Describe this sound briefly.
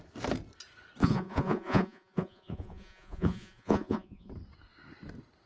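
Packed parts being handled in a shipping crate: cardboard and plastic wrap rustling, with irregular knocks and thuds as heavy pieces are shifted.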